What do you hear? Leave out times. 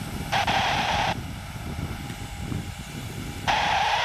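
Boeing 737's CFM56 turbofan running at taxi power, a steady low rumble, overlaid by bands of hiss that cut in and out abruptly several times.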